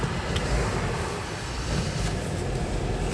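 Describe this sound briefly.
Car driving, heard from inside the cabin.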